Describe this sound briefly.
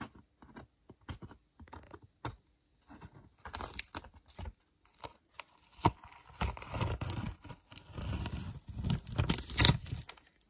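Masking tape being peeled off a painted gaming board, in noisy bursts of ripping and crinkling, with scattered light clicks and taps of handling between.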